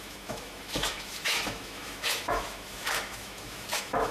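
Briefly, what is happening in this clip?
Yeast dough being kneaded by gloved hands on a floured worktop.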